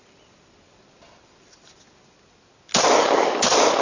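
Two shots from a Glock 20 pistol in 10mm Auto with a condom stretched over its muzzle, fired about two-thirds of a second apart near the end, each ringing out with a long echo tail.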